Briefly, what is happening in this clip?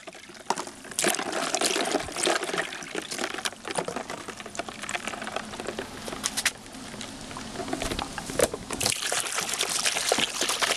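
Ice cubes and water splashing into a plastic basin.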